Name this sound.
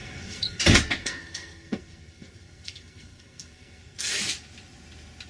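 knock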